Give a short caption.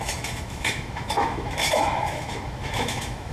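Brass sousaphone bell being fitted onto the instrument's bell receiver: scattered light metallic clinks and scrapes of brass against brass, with a few sharper knocks.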